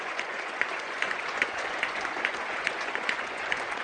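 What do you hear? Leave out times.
Theatre audience applauding steadily, with single sharp claps standing out above the crowd's clapping.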